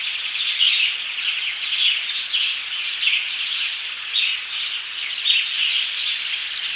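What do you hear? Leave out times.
A chorus of many small birds chirping continuously, with short overlapping calls packed densely throughout.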